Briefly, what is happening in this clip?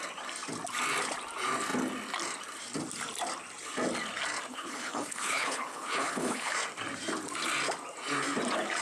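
Rowboat being rowed on a calm river.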